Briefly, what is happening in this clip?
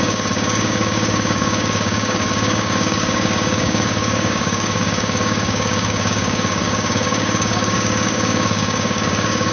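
A small engine aboard an outrigger fishing boat running steadily at an even speed.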